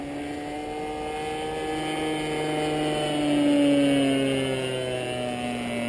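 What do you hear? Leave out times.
Internal-combustion engine of a radio-controlled Ultimate aerobatic biplane flying overhead.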